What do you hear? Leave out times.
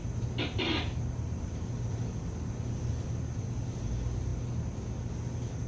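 Steady low rumble of a cargo ship under way at sea.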